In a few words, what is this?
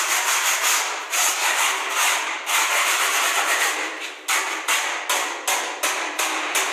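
wall scraping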